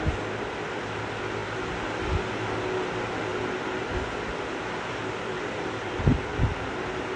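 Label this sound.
cat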